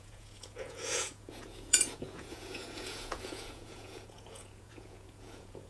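Biting into and chewing a chilli dog in a soft bread bun, with a single sharp click about one and a half seconds in and a few fainter clicks later.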